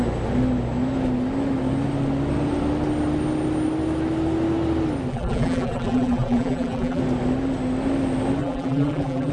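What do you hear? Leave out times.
Volvo B7TL bus engine cooling fan making a loud, weird hoover-like warbling whine, heard from inside the bus over the diesel engine running.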